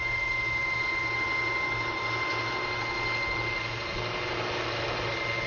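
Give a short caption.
Radio-controlled scale Bell 222 model helicopter running with its rotor turning and lifting into a low hover, the audio slowed to half speed. A rapid low rotor chop runs under a steady high whine, growing slightly louder as it lifts.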